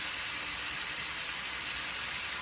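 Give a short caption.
Marinated pork chops sizzling on a hot indoor grill plate: a steady hiss.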